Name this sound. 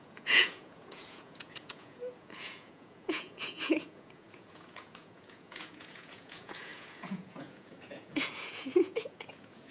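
laughter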